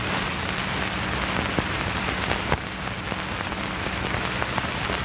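Steady hiss and crackle over a low electrical hum, with a few sharper clicks: blank playback noise from an old videotape before the programme begins.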